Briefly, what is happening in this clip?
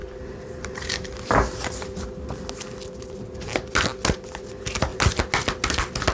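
A deck of oracle cards being shuffled by hand.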